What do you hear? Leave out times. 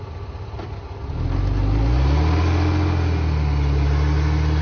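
Komatsu D31P bulldozer's diesel engine working.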